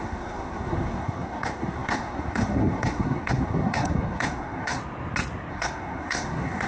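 Batoning: a thick wooden stick beats the spine of a Morakniv Pro Robust knife, driving the blade down through a wooden board to split it. Evenly spaced sharp knocks, about two a second, start about one and a half seconds in.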